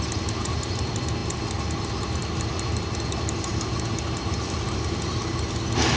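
KiwiRail DX-class diesel-electric locomotives idling with a steady low hum as one turns slowly on the turntable. A short hiss sounds about five and a half seconds in.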